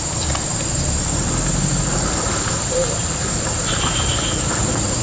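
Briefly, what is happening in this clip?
Steady high-pitched insect drone.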